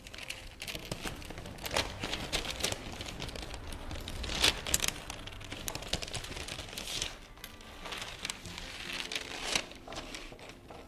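Scissors cutting through thin pattern paper in a run of irregular snips, the sheet rustling and crinkling as it is handled and turned; the sharpest snip comes about halfway through.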